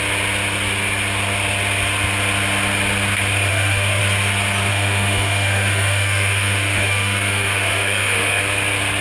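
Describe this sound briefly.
Jump plane's engine drone heard inside the cabin during the climb: a steady, loud low hum with overtones that slowly swells and fades, with a few faint clicks.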